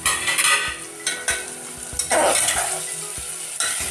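Metal spatula stirring and scraping cooked-down onion-tomato masala frying in a metal pot, in several strokes with a few clicks of the spatula on the pot, the loudest stroke about halfway through.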